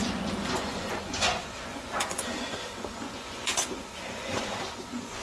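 Hoof nippers snipping excess wall off a horse's hoof at the toe: several sharp snaps about a second apart, the loudest a quick double snap a little past the middle.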